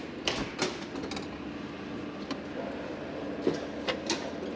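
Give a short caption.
Retro udon vending machine working through its countdown cooking cycle: a steady machine hum with scattered mechanical clicks and knocks.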